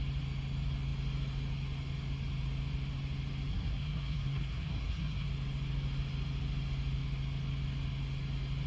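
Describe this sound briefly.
Robinson R44 helicopter in steady cruise, heard inside the cabin: its engine and rotor make a constant loud drone with a strong low hum and an even hiss above it, without any change.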